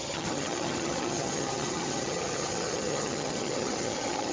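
Milltronics VM30 CNC vertical machining center running, its table traversing along the X axis: a steady hiss with a faint hum underneath.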